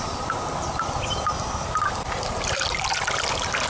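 River water splashing and trickling as a freshwater mussel shell is dipped and rinsed at the water's edge, starting about two-thirds of the way in. Before that, faint short high notes repeat about twice a second.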